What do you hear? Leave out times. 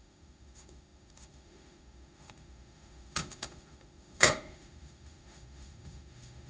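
Kitchen shears snipping stems of cat grass in a few quiet, spaced clicks.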